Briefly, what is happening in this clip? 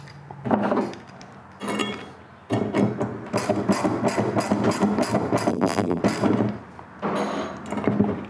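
Hand socket ratchet clicking in short runs as a 9/16 nut is tightened onto a bolt, with a few clinks of metal tools.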